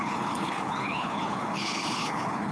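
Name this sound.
cat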